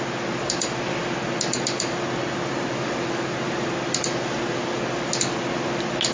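Computer mouse and keyboard clicking in scattered single and quick double clicks, over a steady low hum.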